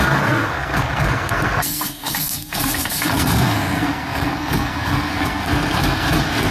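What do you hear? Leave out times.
Big tank diesel engine fitted to a Volvo PV544 running rough and uneven.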